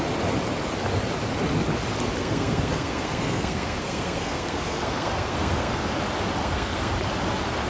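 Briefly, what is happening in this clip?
Flash-flood water flowing down a street, a steady rushing noise.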